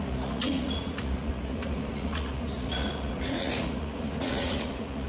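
A man slurping jjajangmyeon noodles off metal chopsticks, three short slurps in the second half. There is a light click about half a second in and a steady hum underneath.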